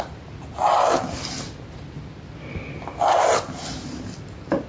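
Graphite pencil drawing light vertical construction lines along a set square: two short soft scraping strokes about a second in and again about three and a half seconds in. A few faint clicks come from the drawing instruments being shifted on the board.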